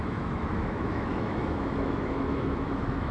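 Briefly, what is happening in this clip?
Airbus A319 jet engines on final approach.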